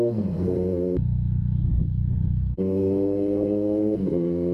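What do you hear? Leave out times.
Kawasaki Z900's inline-four engine running under way, its note climbing gently and dropping back a few times, with road and wind rumble underneath.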